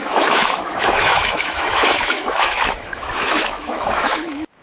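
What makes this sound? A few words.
sea waves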